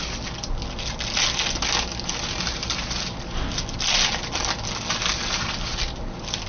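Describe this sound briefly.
Trading card pack wrappers being torn open and crinkled by hand, with the cards inside handled and stacked: a long run of short, quiet rustles and tears.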